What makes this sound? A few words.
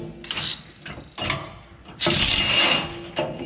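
ratchet wrench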